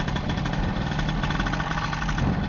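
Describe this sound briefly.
Paramotor engine and propeller running.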